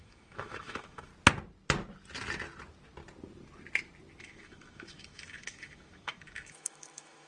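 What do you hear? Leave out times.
Kitchen knife cutting a raw apple into pieces that drop onto a ceramic plate.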